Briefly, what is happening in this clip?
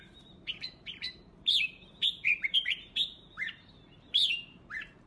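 Red-whiskered bulbuls singing in a competitive bout: quick, bright whistled phrases one after another.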